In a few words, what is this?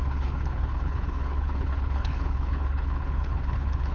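water splashing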